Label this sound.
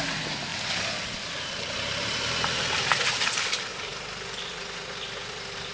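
4WD engine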